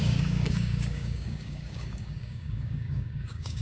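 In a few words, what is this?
vehicle engine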